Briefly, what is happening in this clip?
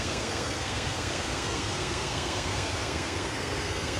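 Steady rushing of waterfalls, a constant even noise of falling water without breaks.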